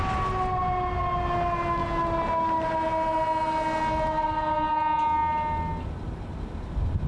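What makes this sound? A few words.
siren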